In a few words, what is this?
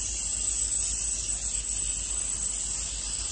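airbrush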